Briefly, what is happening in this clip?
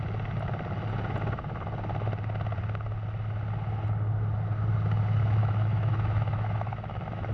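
Airbus AS532 AL Cougar twin-turboshaft helicopter in a low hover, running steadily, with a strong low rotor hum over a wide rushing noise.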